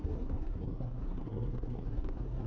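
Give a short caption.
Harley-Davidson Sport Glide's V-twin engine running at a steady highway cruising speed: a constant low drone under an even rush of road noise.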